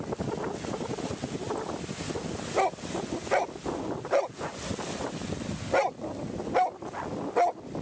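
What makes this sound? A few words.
dog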